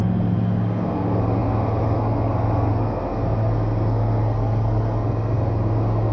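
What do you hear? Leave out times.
Single-engine propeller airplane's engine and propeller droning steadily, heard inside the cockpit as a low, even hum with rushing air noise.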